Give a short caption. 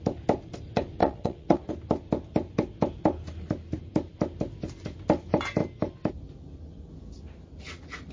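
Stone pestle pounding a spice paste in a stone mortar.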